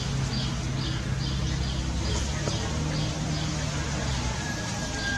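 Chicks peeping: short, high calls repeated about two a second, pausing about halfway through and starting again near the end, over a steady low hum.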